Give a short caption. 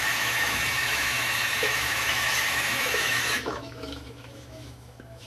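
Sink faucet running steadily.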